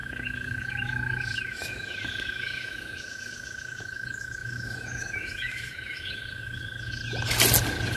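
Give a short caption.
Outdoor wildlife sounds.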